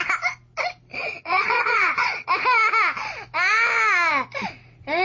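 Toddler shrieking with laughter: a rapid string of short, high-pitched squeals.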